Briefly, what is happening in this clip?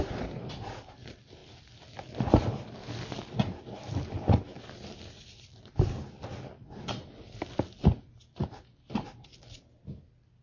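Gloved hands pressing, squeezing and tossing a heap of powdered gym chalk in a tub.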